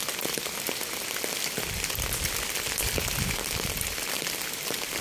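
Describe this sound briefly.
Rain falling on a surface, with many separate drops ticking close by over a steady hiss.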